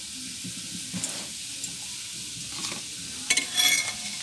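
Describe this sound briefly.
A steel spoon stirring cooked, wet fenugreek leaves in a steel pressure-cooker pot.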